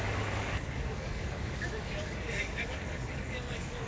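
Outdoor street ambience: a steady low rumble with faint, indistinct voices of people nearby.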